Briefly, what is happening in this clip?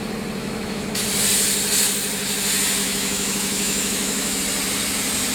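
Steady loud hiss of workshop machinery with a low hum under it.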